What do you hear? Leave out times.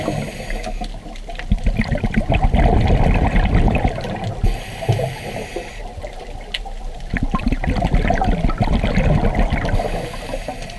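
Scuba diver breathing through a regulator underwater: a short hissing inhale.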